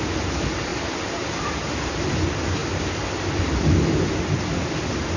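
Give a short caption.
Heavy rain falling steadily.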